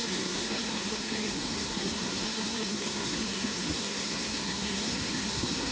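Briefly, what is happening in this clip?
Steam locomotive standing at the platform, venting steam in a loud, steady hiss and roar with no chuffing.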